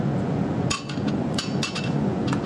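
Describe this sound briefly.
Stainless-steel kitchen tongs clicking and tapping against ceramic dishes while slices of grilled tomato are laid onto the meat: scattered single clicks.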